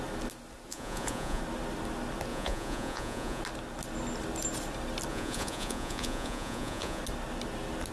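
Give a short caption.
Light, irregular metallic clicks and ticks of a hook pick lifting and setting the pins of a brass pin-tumbler lock under a tension wrench, with some pins thought to be overset.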